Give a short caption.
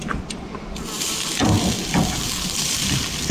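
Metal tongs clinking against a stainless steel bowl and a grill grate.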